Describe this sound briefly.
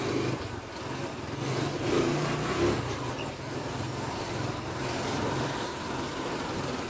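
Small motorbike engine running at low speed as it rolls through narrow lanes, with wind and road noise.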